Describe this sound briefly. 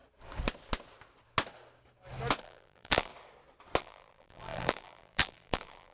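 Gunshots from a Smith & Wesson .44 Magnum revolver and other guns firing on the line.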